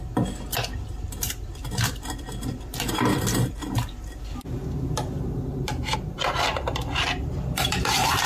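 Kitchen clatter of dishes: a ceramic plate clinking and knocking against the rim of a stainless steel saucepan as watermelon balls are tipped in, the sharpest knock about three seconds in. Near the end comes a denser patch of scraping clatter from the pot as a thick sauce is poured out.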